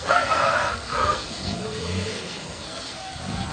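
A rooster crowing once, about half a second in.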